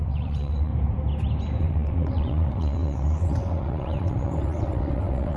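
Birds chirping over a steady low outdoor rumble, and about five and a half seconds in, a single sharp click of a wedge striking a golf ball on a chip shot.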